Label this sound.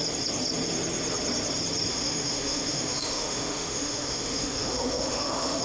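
cricket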